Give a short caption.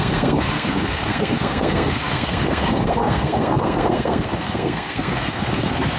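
Kärcher rollover car wash running empty: its large brushes spinning and water spraying, over a steady mechanical hum.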